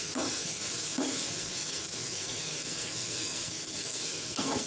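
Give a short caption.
Onions and tomatoes frying in oil in a non-stick kadai, with a steady sizzle.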